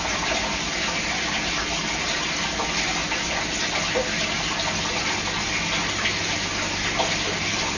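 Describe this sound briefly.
Aquarium air bubbles and filter water: a steady bubbling, trickling water sound.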